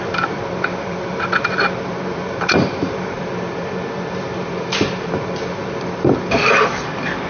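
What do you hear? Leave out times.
Metal parts clinking and clicking as a gearbox and shaft assembly is handled and fitted onto a machined plate.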